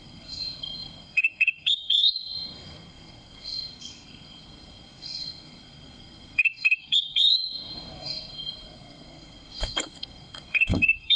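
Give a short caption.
Black-crested bulbul singing.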